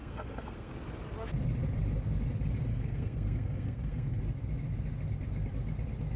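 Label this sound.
truck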